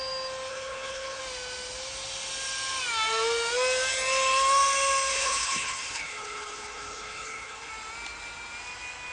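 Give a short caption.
Radio-controlled Me-262 Schwalbe model jet flying overhead, its engines giving a steady whine.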